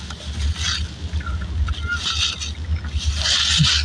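Low steady rumble of a car's idling engine heard inside the cabin, with a few soft rustles and mouth noises on top, the clearest near the end.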